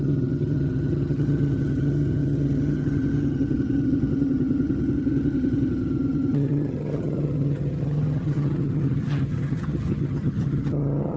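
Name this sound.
motorcycle exhaust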